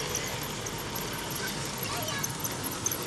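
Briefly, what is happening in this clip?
G-scale garden railway train rolling past on outdoor track.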